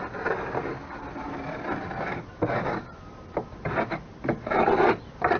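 Hands scraping and rubbing old litter across the wooden floor of a chicken coop, a steady scraping for the first two seconds or so, then a run of short strokes.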